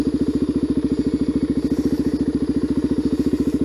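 Supermoto motorcycle engine running at a steady idle, an even rapid pulse with no change in speed.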